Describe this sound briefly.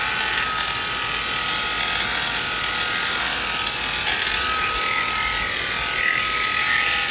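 Premier One electric sheep-shearing clippers running steadily with a constant high hum as they shear a ram's wool.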